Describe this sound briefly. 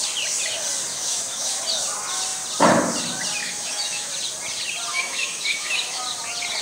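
Outdoor ambience filled with a constant, dense high-pitched chirping.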